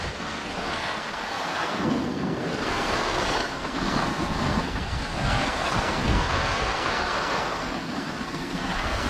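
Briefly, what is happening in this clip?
Wind buffeting an action camera's microphone during a fast ski run, over the hiss and scrape of skis on an icy, hard-packed piste.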